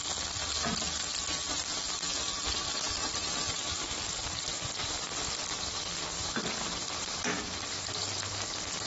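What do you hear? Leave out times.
Hot oil sizzling steadily around ring doughnuts deep-frying in a pan, with a few sharp clicks.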